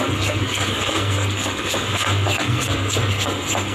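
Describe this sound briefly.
Thick batter being mixed by hand in a stainless-steel bowl: irregular wet squishing with small clicks and knocks against the bowl.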